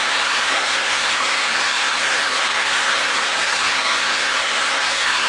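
Steady, even hiss of granular seed pouring continuously off the top of a running vertical screw conveyor and showering back into its hopper, with the rotating casing carrying more seed up the column.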